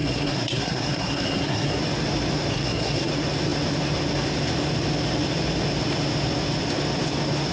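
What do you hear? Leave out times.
A steady low mechanical hum over a constant background rush.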